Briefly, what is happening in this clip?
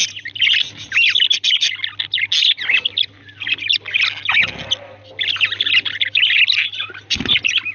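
A flock of budgerigars chattering and warbling nonstop.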